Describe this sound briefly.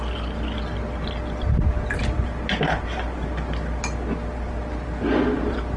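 Water poured from a plastic bottle into a drinking glass, with a few short knocks and clicks of the bottle and glass.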